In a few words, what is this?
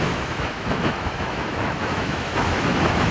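wind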